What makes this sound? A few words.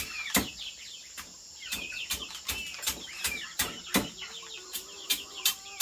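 chicken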